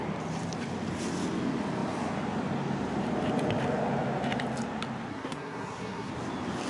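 Heat pump outdoor unit running with a steady hum, with scattered light ticks over it.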